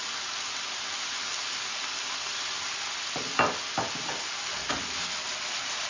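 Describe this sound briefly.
Sliced hot dog and homemade longganisa frying in a pan: a steady sizzle.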